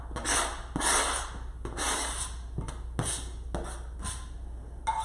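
Spiralized zucchini noodles being scraped off a flexible plastic cutting mat into a pot with a knife. It sounds like a string of short scraping swishes, roughly one or two a second.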